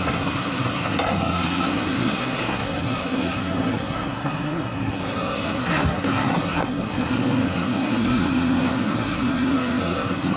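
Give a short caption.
Excavator's diesel engine running steadily under working load, with occasional knocks.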